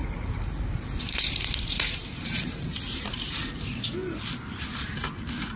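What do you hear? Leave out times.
Grass and reed stems rustling and crackling close to the microphone.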